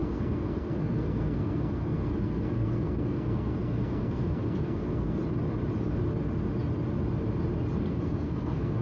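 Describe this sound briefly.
Steady in-cabin noise of an Airbus A220-300 on final approach, heard from a window seat beside the engine: a low, even rumble of its Pratt & Whitney PW1500G turbofan and the airflow.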